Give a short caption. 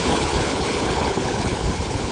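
Storm surf breaking on a sandy beach and washing against boulders: a continuous rush of water that swells and ebbs as each wave comes in. Wind buffets the microphone, adding a low rumble.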